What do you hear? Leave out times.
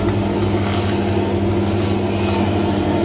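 Motor-driven screw oil expeller running steadily under load with a constant low hum as it presses seeds.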